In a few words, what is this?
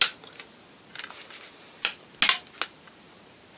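DVD case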